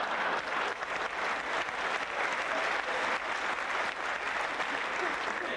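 Large audience applauding steadily, the clapping thinning a little near the end.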